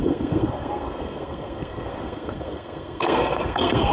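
Tennis ball bouncing on the hard court and then struck with a racket: two sharp knocks about half a second apart near the end, the first the louder, over a low outdoor background hum.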